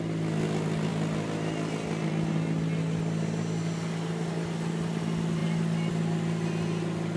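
Green Machine 525 compact street sweeper running close by, its engine and fan giving a steady drone over the scrub of its gutter brush on brick paving; it grows a little louder about half a second in.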